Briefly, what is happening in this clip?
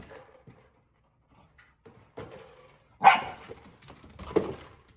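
Nova Scotia Duck Tolling Retriever barking.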